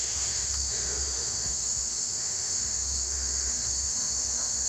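Steady chorus of crickets, a continuous high-pitched buzzing trill with no breaks, over a faint low rumble.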